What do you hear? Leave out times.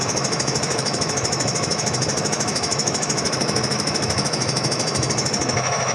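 Reciprocating gear-cutting machine running, its tool stroking rapidly and evenly as it cuts teeth into a metal gear blank, with a steady high whine over the strokes.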